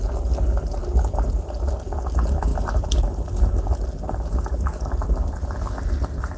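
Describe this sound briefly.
A pot of liquid at a rolling boil over a wood fire, bubbling steadily with many small pops.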